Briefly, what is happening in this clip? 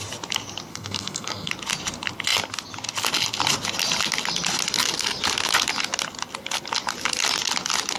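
Clear plastic bag crinkling and rustling in the hands, with irregular crackles as the tape sealing it is picked at and peeled off.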